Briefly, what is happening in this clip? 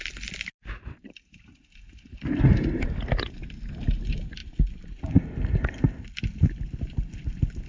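Water rushing and gurgling around an underwater camera housing during a freedive, dense with small clicks and knocks.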